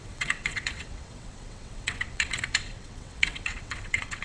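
Typing on a computer keyboard: three quick runs of keystrokes separated by short pauses.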